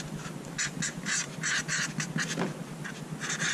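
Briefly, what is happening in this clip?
Felt-tip marker writing on cardboard: a run of short scratchy strokes.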